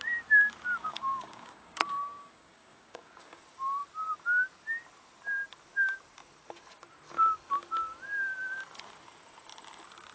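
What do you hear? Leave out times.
A person whistling a tune: clear single notes that glide up and down and are held in several short phrases with pauses between them. A few sharp clicks fall among the phrases.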